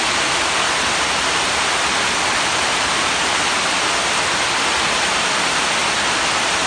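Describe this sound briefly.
Steady rain falling, an even hiss with no single drops, thunder or other events standing out.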